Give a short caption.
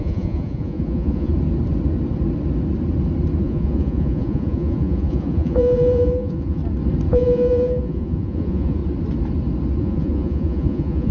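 Steady engine and rolling rumble heard inside the cabin of a Boeing 737-700 on the taxiway.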